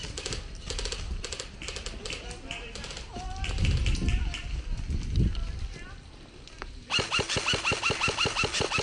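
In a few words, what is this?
airsoft rifle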